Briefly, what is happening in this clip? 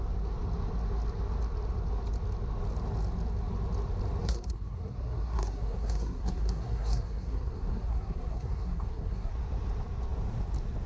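Wind rushing over a GoPro's microphone on a bicycle at race speed: a loud, steady low rumble. Scattered sharp clicks and rattles run through it.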